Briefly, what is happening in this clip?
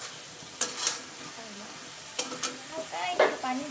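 Chicken pieces and spice powder sizzling in oil in a metal karahi while a long metal spatula stirs them, scraping the pan with several sharp strokes over a steady frying hiss.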